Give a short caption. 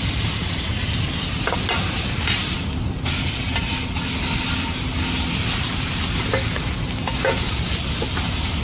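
Steak sizzling and frying in a seasoned carbon steel frying pan over a campfire.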